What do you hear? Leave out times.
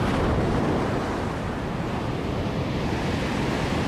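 Ocean surf breaking and washing up over the sand in a steady rush.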